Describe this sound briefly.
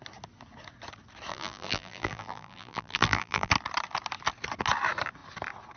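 Cardboard box and clear plastic packaging being handled.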